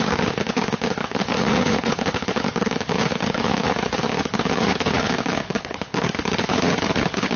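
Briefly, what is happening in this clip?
Daytime fireworks barrage: shells bursting in very quick succession.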